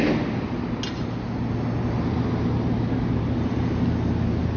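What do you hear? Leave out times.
Downtown street noise of traffic and construction.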